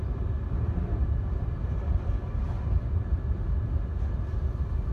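Steady low rumble inside a car's cabin, the car idling in neutral on a car wash conveyor.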